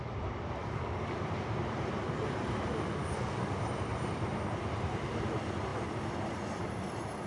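Engine noise of a passing vehicle, swelling steadily and then fading near the end.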